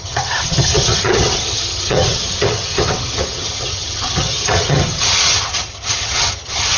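Vegetables being stir-fried in oil in a frying pan: a steady sizzle with sharp clicks and scrapes of a spatula against the pan. The sizzle swells about four and a half seconds in and fades near the end.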